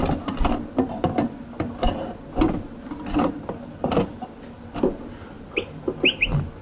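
A young European goldfinch moving about its wire cage: an irregular string of sharp clicks and taps, with a few short high chirps about five and a half seconds in.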